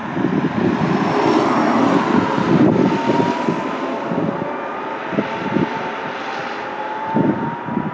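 2018 BMW i8 hybrid sports car approaching and passing close by, loudest about two and a half seconds in, then pulling away with its drive note rising in pitch as it accelerates and fades into the distance. Gusty wind buffets the microphone throughout.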